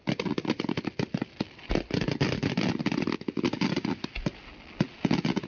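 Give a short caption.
Aerial firework shells bursting overhead.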